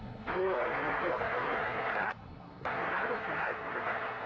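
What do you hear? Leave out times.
Four-engine turboprop C-130 Hercules landing on three engines, its number 2 engine shut down.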